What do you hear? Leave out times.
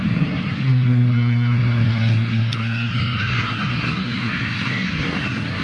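Armoured military vehicle's diesel engine running as it drives, its note stepping up and down in pitch.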